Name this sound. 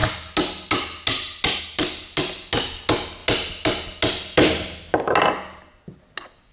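hammer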